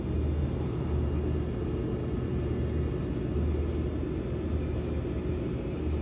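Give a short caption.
200 hp North American three-phase electric motor running up to speed on a variable-voltage test supply: a steady hum and rush.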